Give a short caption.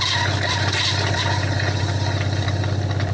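Motorhome water pump running with a steady hum while tap water splashes into a stainless-steel sink.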